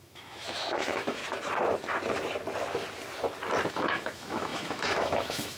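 Paper rustling and flapping as a large glossy booklet is leafed through and handled, in a run of irregular rustles with a few sharper page flaps.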